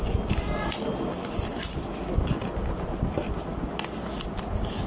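Sheets of origami paper rustling and crinkling as they are folded and creased by hand, with scattered short crackles.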